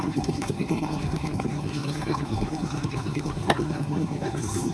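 Cold water poured steadily from a plastic bottle onto blanched spinach in a steel bowl, splashing and trickling: the spinach is being cooled so it stops cooking and keeps its green colour. A couple of brief clicks come through near the end.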